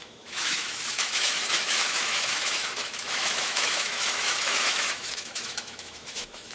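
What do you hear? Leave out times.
Aluminium foil being peeled off a pan and crumpled up, crinkling loudly in two long stretches.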